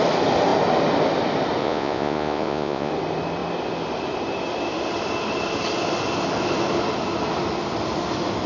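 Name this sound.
train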